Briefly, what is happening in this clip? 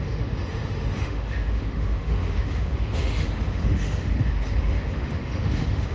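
Long freight train of auto-rack cars rolling past: a steady heavy rumble of steel wheels on rail.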